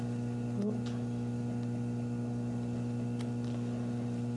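Steady electrical mains hum with a low buzz. There is a brief soft sound just under a second in and a couple of faint clicks.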